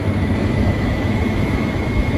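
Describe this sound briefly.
Oilfield pumpjack (beam pumping unit) running: a steady mechanical hum from its electric motor, V-belt drive and gearbox.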